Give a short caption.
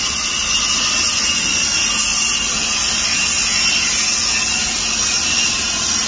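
Handheld angle grinder running and grinding against the metal end of a Yaskawa SGMG-44A2A AC servo motor.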